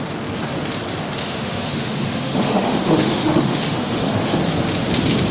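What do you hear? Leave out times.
Heavy rain pouring onto wet concrete and puddles, a steady hiss.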